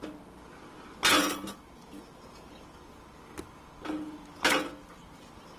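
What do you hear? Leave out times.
Firewood processing machine at work on logs.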